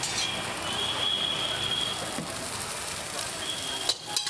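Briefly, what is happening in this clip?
Noodles frying in a hot wok over a gas burner: a steady sizzling hiss.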